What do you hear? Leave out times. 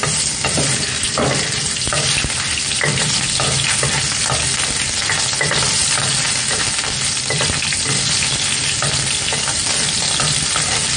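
Cubed prawns fried in hot oil in a nonstick frying pan.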